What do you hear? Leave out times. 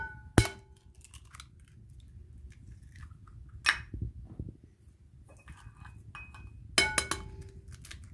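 Eggs cracked against the rim of a glass mixing bowl: several sharp taps, two of them leaving a brief ringing from the glass, with faint crunching of shell.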